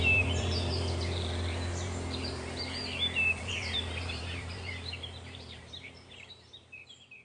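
Small birds chirping and calling in quick, short notes over a steady low hum, the whole sound fading out toward silence near the end.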